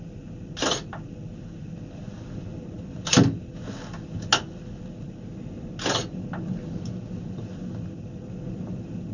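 Panoramic Mont Blanc gondola cabin in motion: a steady low rumble with a faint steady hum, broken by four sharp clicks, the loudest about three and a half seconds in.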